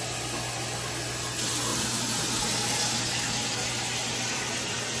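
Steady rushing hiss of water in a kitchen, growing brighter and a little louder about one and a half seconds in, over a low steady hum.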